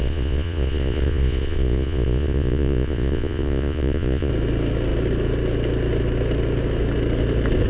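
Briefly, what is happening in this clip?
Honda scooter engine running steadily while riding, a constant low drone.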